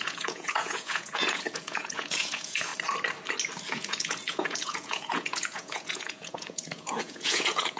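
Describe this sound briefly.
Close-miked wet chewing and lip-smacking of a person eating rich, fatty braised beef large intestine (daechang) with kimchi. It is a dense run of small squelching clicks and smacks.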